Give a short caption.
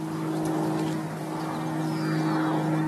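A steady low mechanical hum throughout, with the soft footfalls of a horse trotting on the sand arena surface growing louder as it approaches.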